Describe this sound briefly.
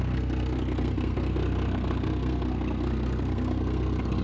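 1981 Ford backhoe's engine running steadily as the machine is driven along.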